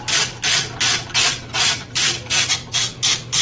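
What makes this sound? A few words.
socket ratchet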